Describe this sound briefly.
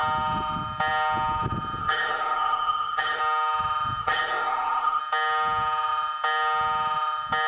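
Level crossing warning bells ringing steadily while the crossing is active, struck in an even, unbroken rhythm, each stroke ringing out before the next.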